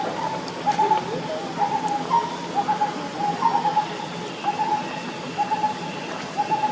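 A bird calling in the forest: a short, clear note repeated steadily, about one to two times a second, with a few faint clicks underneath.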